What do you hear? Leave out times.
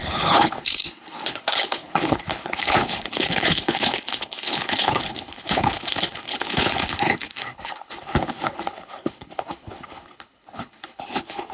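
A cardboard trading-card blaster box being unwrapped and opened by hand: plastic wrap tearing and crinkling, cardboard rubbing and scraping, and foil card packs rustling as they are slid out.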